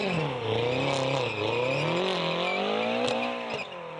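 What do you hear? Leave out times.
A BMW M car's engine revving hard and unevenly through a burnout.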